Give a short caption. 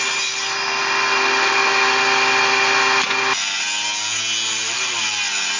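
A table saw ripping thick wooden boards lengthwise, the blade whining and rasping through the wood. The motor's pitch sags under load and recovers several times as boards are fed through.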